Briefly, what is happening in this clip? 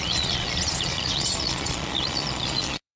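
Birds chirping and calling on and off over a steady low hum.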